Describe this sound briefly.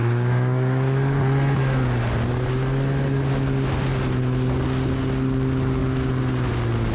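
Arctic Cat 1100 Turbo snowmobile's turbocharged three-cylinder four-stroke engine running under way.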